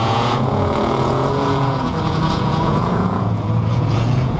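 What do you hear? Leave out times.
Engine of a 2005 Pontiac Grand Prix enduro car, heard from inside its stripped cabin, revving up and down over and over as it is driven hard. Other race cars' engines run alongside, with scattered knocks and rattles from the car's body.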